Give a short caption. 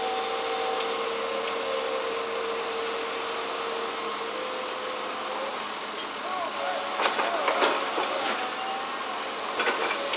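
Hydraulic excavator and diesel dump truck running while the excavator digs and loads soil into the truck: a steady engine drone with wavering whining tones.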